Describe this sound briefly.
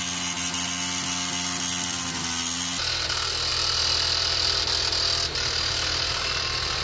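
A vehicle engine running steadily.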